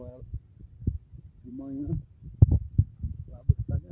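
Irregular low thumps of footsteps and of the handheld phone being jostled while walking a dirt trail, with a few short, indistinct bits of voice.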